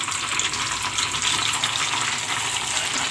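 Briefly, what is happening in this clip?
Rice-flour dough rings sizzling with fine crackling as they deep-fry in hot oil, more rings being dropped into the pan.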